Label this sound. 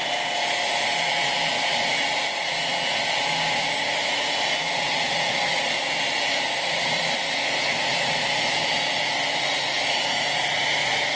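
angle grinder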